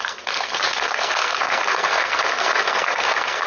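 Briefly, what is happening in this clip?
Audience applause.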